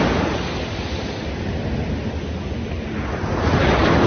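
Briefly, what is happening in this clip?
Ocean waves breaking on a beach.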